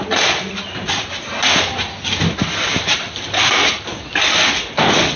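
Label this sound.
cement scraping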